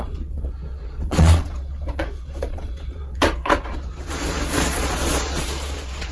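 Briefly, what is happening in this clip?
Handling noises from a cardboard box and a plastic vintage Kenner Slave-1 toy being moved and set down on a tile floor.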